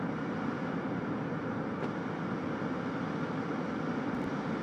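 Steady low rumbling background noise with no change in level, such as a running vehicle or a fan makes.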